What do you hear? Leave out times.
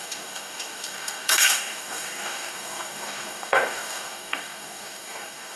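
Metal kitchen tongs and a metal baking tray clinking and clanking.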